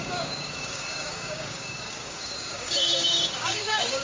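Street traffic with the steady hum of idling vehicle engines and a crowd talking around the car. A short vehicle horn blast sounds about three seconds in, the loudest thing here.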